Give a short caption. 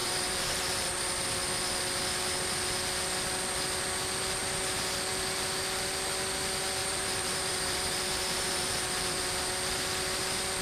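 Bixler 2 RC glider's brushless electric motor and pusher propeller running at a steady pitch, heard from the plane's onboard camera, over a steady rush of wind noise.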